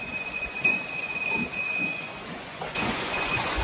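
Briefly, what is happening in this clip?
Mountain forest ambience: a few birds chirping and whistling.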